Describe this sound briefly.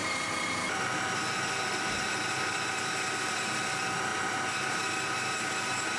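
Felder FB 510 bandsaw running with a steady whine made of several held tones.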